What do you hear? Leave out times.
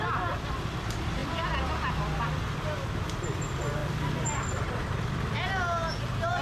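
Indistinct voices of people talking at a market stall over a steady low rumble of traffic noise.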